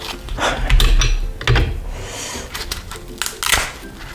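Scissors snipping through the hard shell of a king crab leg: a series of sharp crunching cracks and clicks.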